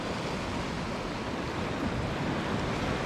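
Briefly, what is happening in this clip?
Sea swell washing onto a pebble shore, a steady rush of surf mixed with wind on the microphone.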